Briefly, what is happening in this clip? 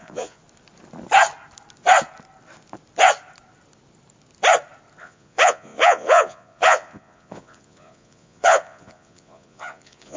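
Small dog barking in short, sharp single barks, about eighteen of them at uneven intervals, sometimes two or three in quick succession.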